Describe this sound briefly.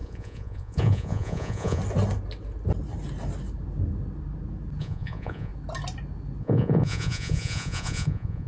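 Wire whisk stirring pancake batter in a bowl: scraping, wet stirring strokes that come and go in spells, with a few sharp knocks.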